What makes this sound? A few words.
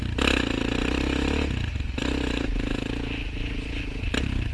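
ATV engine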